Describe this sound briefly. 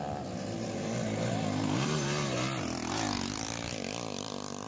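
Motocross dirt bike engines revving on a race track, their pitch rising and falling again and again as the riders throttle up and ease off through the corners.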